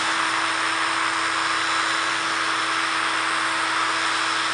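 Cordless drill spinning a foam-backed sanding disc against a dyed, turned wooden vessel: a steady motor whine over the even hiss of sanding. The sanding is working out dark spots and lateral sanding lines that would otherwise look like tool marks.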